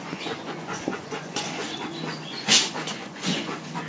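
A dog panting softly in short breathy puffs, one louder than the rest a little past the middle.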